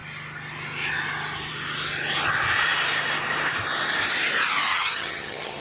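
An airplane making a low pass. The engine noise swells to its loudest about three and a half to four and a half seconds in, its pitch sweeping down as it goes by, then fades off.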